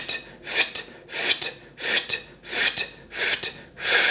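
A voice repeatedly spitting out a breathy 'f' followed straight away by a sharp 't', unvoiced, about six f-t pairs at an even pace of roughly one every two-thirds of a second. It is a singer's breath-support exercise: each pair is pushed out by the belly and core muscles contracting.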